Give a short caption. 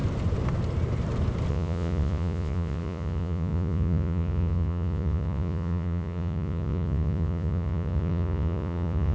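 Eurasian oystercatchers piping.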